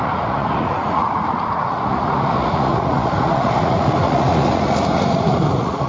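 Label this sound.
diesel locomotive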